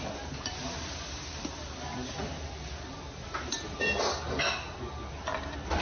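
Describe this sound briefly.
A ramen spoon and chopsticks clinking against a bowl while eating: a handful of separate light clinks, over a steady low hum.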